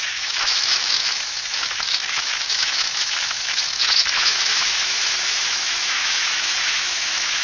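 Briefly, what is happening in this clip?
Motorboat running across open water with a steady low engine hum.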